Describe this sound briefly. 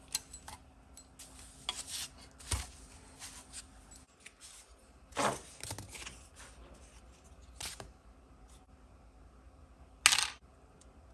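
Small kit parts and tools being handled on a workbench: scattered light clicks and taps, with short bursts of rustling.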